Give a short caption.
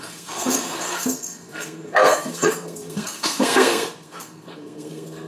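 A puppy barking in short, separate barks at irregular intervals.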